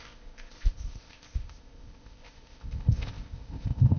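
A pause with a steady low background and a few soft knocks, the loudest a single dull thump about three seconds in.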